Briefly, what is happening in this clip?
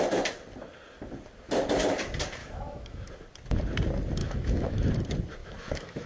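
Quick bursts of sharp snaps, like airsoft rifle shots.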